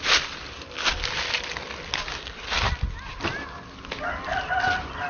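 Rooster crowing from about three and a half seconds in. Before it come scattered rustles and crunches in dry leaf litter.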